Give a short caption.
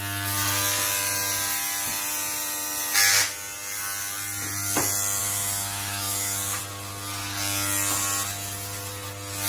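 Corded electric hair clippers buzzing steadily while cutting hair, with a hiss that swells each time the blades pass through the hair. A few sharp clicks along the way.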